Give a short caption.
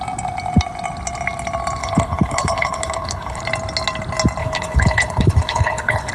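Filtered water trickling and dripping from a Sawyer squeeze filter into a stainless steel pot, with a ringing tone that slowly drops in pitch as the pot fills, and scattered small clicks and knocks.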